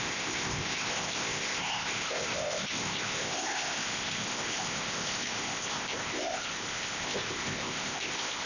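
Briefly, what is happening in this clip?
Heavy rain falling steadily in a downpour, with a faint steady low hum underneath.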